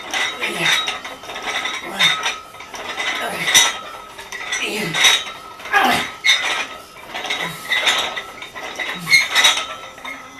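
Iron weight plates being handled on a barbell: a run of metal clanks and scrapes, roughly one a second.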